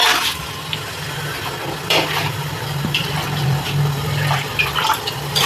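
Soaked basmati rice and its water being tipped and ladled into a cooking pot, a steady wet rush and splash of water. A sharp metal knock sounds about one and a half seconds in.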